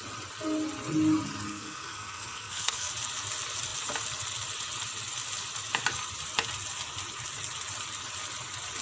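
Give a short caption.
Ground meat with diced carrot, tomato and onion sizzling in a nonstick frying pan. A wooden spatula stirs it and knocks against the pan now and then.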